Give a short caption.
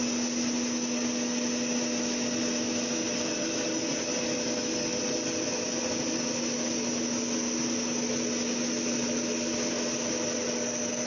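1.2 m LDPE blown film extruder line running: a steady low machine hum with a steady high whine over it.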